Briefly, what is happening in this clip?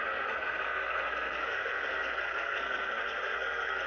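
HO scale model diesel locomotive moving slowly along the track, with a steady diesel-engine drone.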